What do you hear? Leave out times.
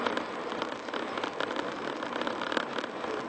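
Steady road noise of a car cruising at highway speed: an even rush of tyres on asphalt and passing air, with no distinct engine note and no separate events.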